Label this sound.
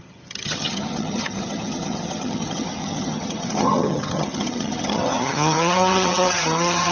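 brush cutter engine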